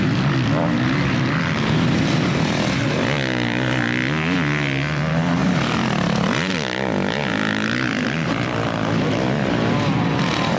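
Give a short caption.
Several motocross bikes racing on the track, their engines revving up and down in overlapping rising and falling pitches.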